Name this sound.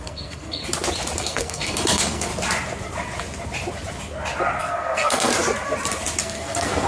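pigeon wings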